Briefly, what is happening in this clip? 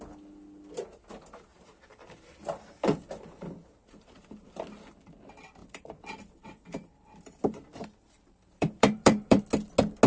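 Chipping hammer striking slag off a fresh stick weld on steel plate.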